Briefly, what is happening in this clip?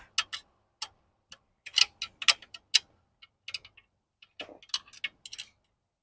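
A metal wrench clicking and tapping against a nut and bracket on a tractor's pedal linkage.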